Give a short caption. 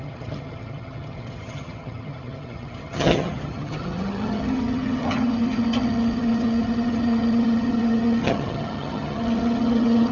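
Mack LR garbage truck's diesel engine idling.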